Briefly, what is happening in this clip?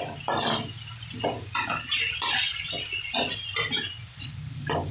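Metal spatula scraping and clinking against a wok as vegetables and meatballs are stir-fried, in irregular strokes.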